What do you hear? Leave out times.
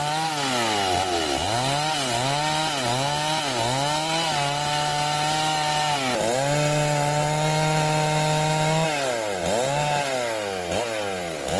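Stihl two-stroke chainsaw cutting timber at high revs, its engine pitch repeatedly sagging under load as the chain bites and climbing back as it frees.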